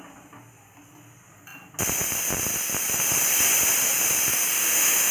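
Pressure cooker whistle going off: a loud hiss of escaping steam with a sputtering edge, starting about two seconds in and cutting off suddenly after about three and a half seconds.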